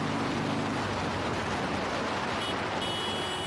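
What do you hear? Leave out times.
Motorcycle riding on the road with heavy wind noise on the microphone, its engine note climbing, dropping and climbing again as the bike accelerates.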